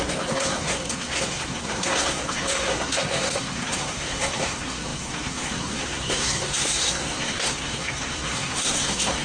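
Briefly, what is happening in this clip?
Breaded chicken breast frying in hot oil in a skillet.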